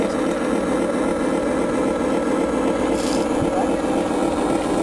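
Steady simulated diesel engine drone from the radio-controlled model barge's onboard sound module, running evenly at one pitch and cutting off abruptly at the very end.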